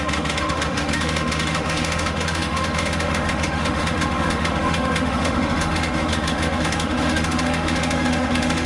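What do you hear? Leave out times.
The straight-piped Continental F186 six-cylinder petrol engine of a Bantam C35 dragline crane, running loud and steady under working load as the crane swings its boom and drags its bucket.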